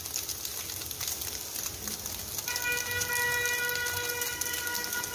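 Paneer cubes sizzling softly as they fry in butter in a kadhai. About halfway through, a steady horn-like tone with several overtones sounds for about three seconds.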